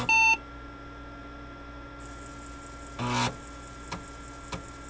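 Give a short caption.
IBM PCjr booting.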